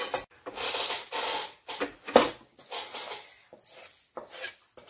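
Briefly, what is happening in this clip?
Steel cookware clinking and scraping as a sticky sweet mixture is scooped out of one steel pan into a ghee-greased steel pan and pressed down by hand. Irregular knocks and scrapes.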